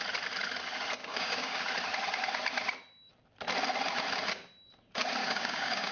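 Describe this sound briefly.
Small electric drill driving a 2¼-inch hole saw through a steel plate, cut dry without cutting oil.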